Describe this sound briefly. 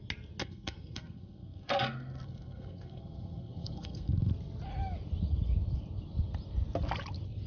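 Shallow water splashing and sloshing around a floating plastic bottle and a person wading, with many quick clicks early on giving way to scattered sharp knocks.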